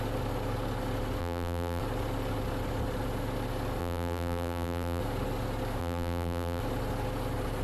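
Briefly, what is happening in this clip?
Renault Premium 420 truck's six-cylinder diesel engine running steadily, driving the hooklift hydraulics as the hook arm swings upright.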